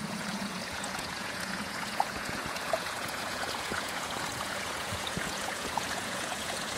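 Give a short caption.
Small snow-buried woodland brook running over little waterfalls.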